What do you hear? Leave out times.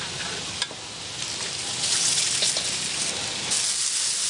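Food frying on a hot griddle.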